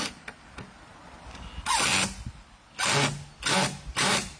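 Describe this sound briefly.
Cordless power drill driving screws into cedar fence boards, run in short trigger bursts, mostly in quick groups of four or five pulses with pauses between groups.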